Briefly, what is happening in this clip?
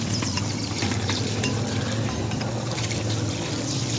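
Running water from a hose splashing over metal hydraulic jack parts held under the stream as they are rinsed, with occasional sharp knocks of the parts.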